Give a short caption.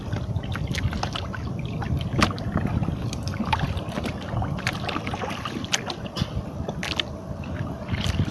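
Sea water lapping against a small wooden jukung boat, a steady low rush with many small scattered clicks and knocks throughout.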